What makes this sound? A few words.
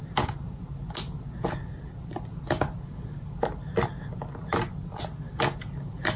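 slime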